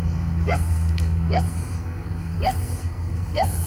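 A kelpie giving short, rising whimpers, four in the space of a few seconds, over a steady low hum.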